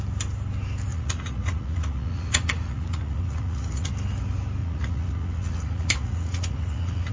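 Scattered light metal clicks of a wrench loosening the clamp bolt on a truck's air brake chamber, over the steady low hum of an idling engine.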